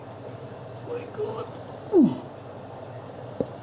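Water pouring from a pipe into a glass aquarium as it fills, a steady rushing. A short falling vocal sound comes about halfway through, and there is a sharp click near the end.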